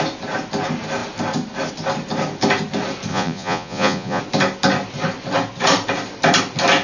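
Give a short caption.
Handheld rotary pipe cutter being turned around a copper water pipe, cutting it to length.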